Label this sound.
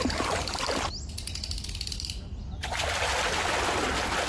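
water splashing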